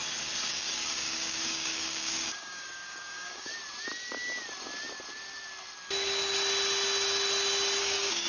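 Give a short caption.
Power sanding of a rusty steel knife blade. First a handheld angle grinder with a sanding pad works the blade with a loud hiss.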